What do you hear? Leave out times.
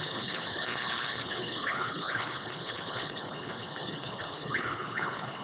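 Electric bug zapper arcing through an insect stuck on its high-voltage grid.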